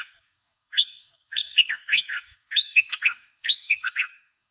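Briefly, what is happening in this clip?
A bulbul (merbah lekir, Thai nok dok taeng) calling: short phrases of quick notes that sweep up and down in pitch, several in quick succession.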